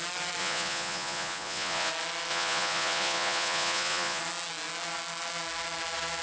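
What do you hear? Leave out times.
F330 quadcopter's four brushless motors and propellers buzzing in flight, a steady multi-tone whine.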